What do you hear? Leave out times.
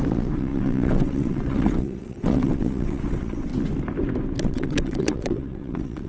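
Specialized Turbo Kenevo SL electric mountain bike ridden along a dirt forest trail.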